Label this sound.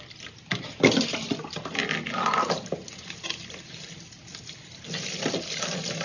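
washing in sink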